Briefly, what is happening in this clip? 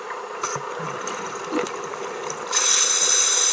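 Scuba diver's regulator underwater.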